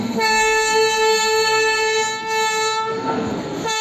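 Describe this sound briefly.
Train running with a rumble.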